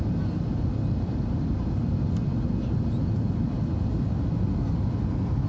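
Jet airliner cabin noise after take-off: the steady low rumble of the turbofan engines and rushing air, heard through the cabin from a window seat over the wing, with a faint steady high tone above it.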